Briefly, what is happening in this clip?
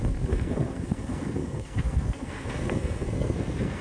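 Wind buffeting the microphone.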